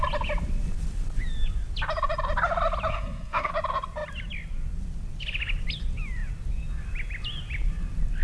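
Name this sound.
wild turkey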